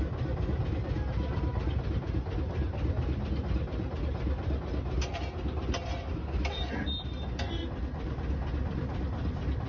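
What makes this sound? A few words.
gas burner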